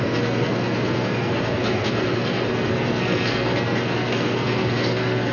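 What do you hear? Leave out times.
Frick sawmill running with a steady, even mechanical drone and hum while the saw is not cutting.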